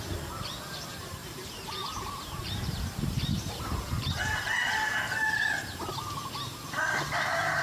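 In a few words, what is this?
rooster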